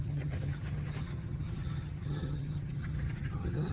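Gloved hand rummaging in loose, freshly dug soil, with soft rustling over a steady low rumble. A brief voice sound comes near the end.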